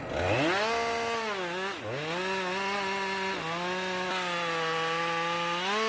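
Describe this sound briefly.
A two-stroke chainsaw revs up and cuts through a log at full throttle. Its pitch holds steady but dips briefly several times as the chain bites and bogs in the wood.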